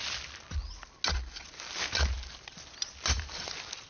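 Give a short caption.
Wood being chopped with a blade.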